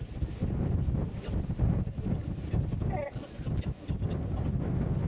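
Wind buffeting the microphone: a gusty, uneven low rumble that swells and dips throughout.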